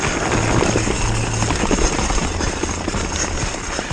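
Mountain bike rolling along a leaf-covered dirt trail: a steady rush of tyre and ground noise with frequent small knocks and rattles from the bike over bumps.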